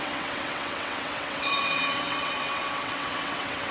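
A small altar bell is struck once about one and a half seconds in. It rings with several high, clear tones that fade over about two seconds, over a steady hiss of room noise.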